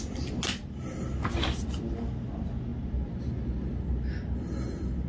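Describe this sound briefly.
Sharp clicks and taps of plastic gel pens being handled over a wooden table.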